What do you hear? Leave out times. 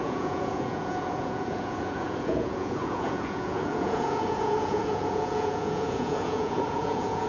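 Interior running noise of an SMRT C751B metro train on elevated track.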